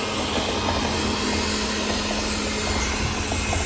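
Robot vacuum cleaner running: a steady whir with a constant low hum.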